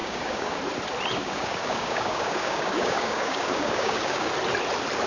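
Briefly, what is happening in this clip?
Creek water flowing through and out of steel culvert pipes and over loose creek rock: a steady rushing.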